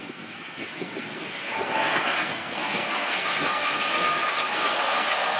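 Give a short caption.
British Airways Boeing 747-400's four jet engines on final approach at low thrust.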